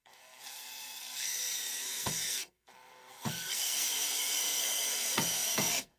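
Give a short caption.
Cordless drill driving screws through metal brackets into a wooden bunk.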